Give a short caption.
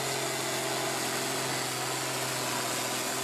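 International Harvester farm tractor's diesel engine running hard under full load, pulling a weight-transfer sled, with a thin high whine above the engine note that slowly rises.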